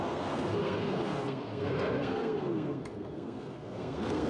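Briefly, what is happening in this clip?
Formula One racing car engines revving, several at once, their pitches rising and falling over one another.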